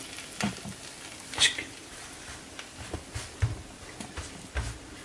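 Filled gözleme dough being laid into a frying pan: scattered soft clicks and a few dull low thumps of handling.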